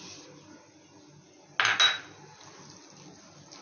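Ceramic bowls clinking together: two sharp clinks in quick succession about two seconds in, with a short ring.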